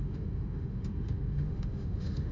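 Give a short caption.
Car driving, heard from inside the cabin.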